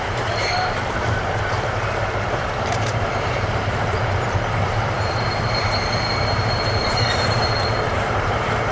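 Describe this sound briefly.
DR class 118 diesel-hydraulic locomotive (118 757) approaching at low speed.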